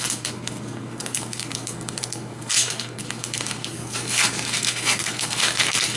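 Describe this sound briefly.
A trading card pack's wrapper being torn open and crumpled by hand.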